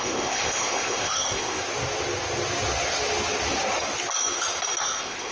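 A few light clinks of dishes and utensils, several of them close together about three and a half to four and a half seconds in, over a steady hiss.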